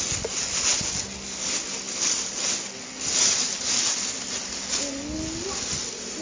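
Rustling and handling of school supplies and a cloth backpack: soft scratchy rustles every second or so over a steady hiss, with a faint wavering voice-like tone near the end.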